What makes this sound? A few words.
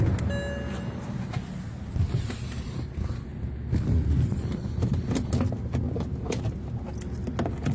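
car engine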